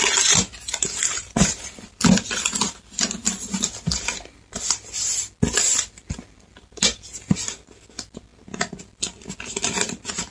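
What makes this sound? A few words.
packaging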